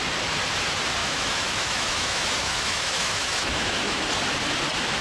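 Steady rushing of a waterfall, with one short click about five seconds in.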